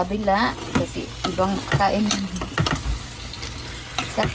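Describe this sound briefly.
A wooden spatula stirring chicken curry in a pan, scraping and knocking against the pan at irregular moments over a low sizzle.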